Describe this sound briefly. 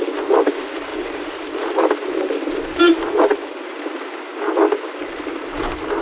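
Heavy rain and running noise heard from inside a slow-moving vehicle.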